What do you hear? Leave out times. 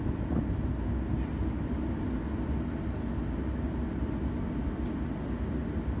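Steady low rumble of a passenger train running, heard from on board.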